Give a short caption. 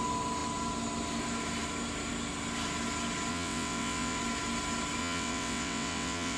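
Mark 1848 hydraulic surface grinder running under power, its table traversing back and forth: a steady machine hum with a regular low pulsing.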